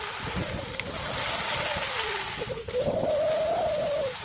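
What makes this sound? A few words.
humming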